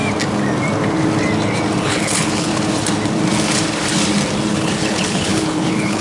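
A beagle foraging for raspberries inside a raspberry bush: the leaves rustle, with a few sharp clicks and snaps about halfway through.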